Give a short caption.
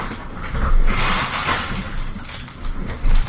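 Foil trading-card pack wrappers being torn open and crinkled by hand, an irregular run of tearing and rustling, with a few sharper crackles.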